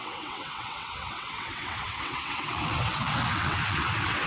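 Vehicles driving through a flooded road: a steady rush of water and tyres swishing through it, with an engine hum that grows louder in the second half as a motorcycle passes close.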